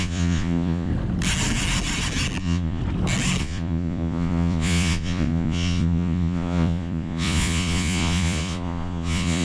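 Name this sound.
jet ski engine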